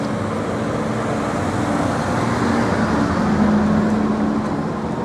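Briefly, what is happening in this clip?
Road traffic: a car and a motor scooter driving past.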